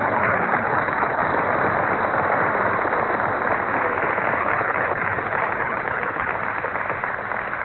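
Large crowd applauding and cheering, a dense steady roar that eases a little near the end.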